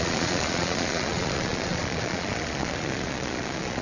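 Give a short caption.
Steady rush of a mountain stream's flowing water.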